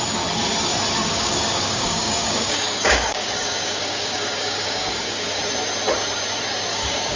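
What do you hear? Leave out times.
Canister vacuum cleaner running steadily with a high whine as the nozzle is pushed across the floor.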